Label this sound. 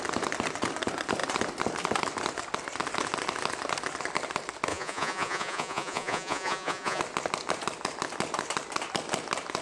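paintball marker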